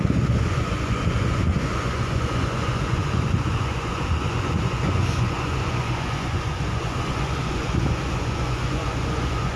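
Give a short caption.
Passenger ship's engines running steadily under way: a constant low rumble with a steady thin whine above it, over a rush of wind and churning water.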